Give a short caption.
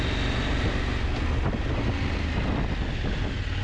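Motorcycle engine running steadily at low road speed, the revs rising and falling several times with the throttle.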